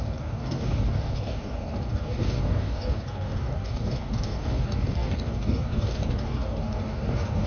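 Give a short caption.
Scania coach running, a steady low rumble of engine and road noise.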